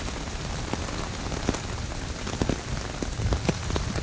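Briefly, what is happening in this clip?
Heavy, steady rain falling on an umbrella: a dense, even hiss with many single drop hits.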